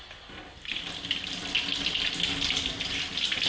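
Kitchen tap running into a sink as dishes are washed, with small clatters over the water; a sharp thump right at the start.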